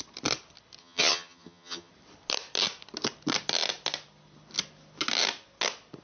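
Plastic packing materials being handled: bubble mailers and cellophane bags crinkling and rustling in a string of short, sharp crackles and scrapes. A longer continuous rasp starts near the end.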